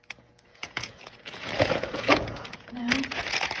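A clear plastic bag of markers crinkling as it is handled, starting about one and a half seconds in, after a few faint clicks.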